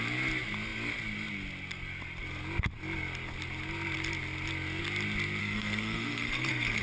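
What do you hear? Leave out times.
Honda TRX90 quad's small single-cylinder four-stroke engine under riding load, revving up and easing off over and over as the throttle is worked.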